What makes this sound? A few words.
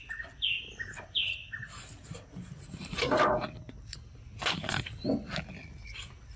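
bird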